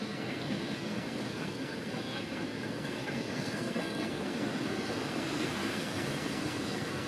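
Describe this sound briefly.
Canadian Pacific freight train of tank cars rolling past with steady wheel and rail clatter, heard from inside a car driving alongside.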